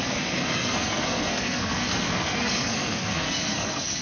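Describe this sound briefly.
Double-stack intermodal container well cars of a freight train rolling past close by: a loud, steady noise of steel wheels on rail that holds without a break.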